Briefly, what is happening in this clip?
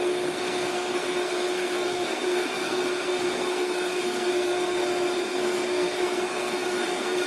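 Vitamix blender motor blending a smoothie.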